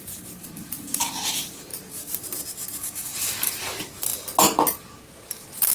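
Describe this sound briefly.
Light kitchen handling sounds: a spoon working in a plastic mixing bowl of dry batter flour as salt goes in.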